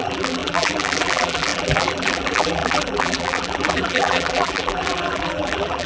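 Scattered applause from a small outdoor crowd: irregular hand claps that thin out near the end, with faint voices.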